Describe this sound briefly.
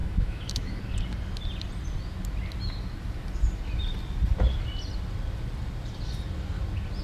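A few soft knocks as a small figurine is handled and set down on a cloth-covered table, over a steady low outdoor rumble.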